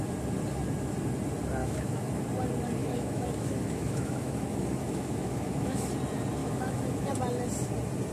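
Steady roar of jet engines and rushing air inside the cabin of a jet airliner in its climb after takeoff.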